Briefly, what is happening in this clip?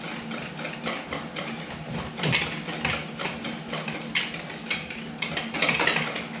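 A utensil clinking and scraping against a mixing bowl in quick, irregular strokes as mashed banana, eggs and oil are stirred by hand.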